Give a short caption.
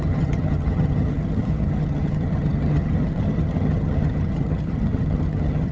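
Steady drone of a car cruising at highway speed, heard from inside the cabin: a constant low engine hum over the rumble of tyres on the road.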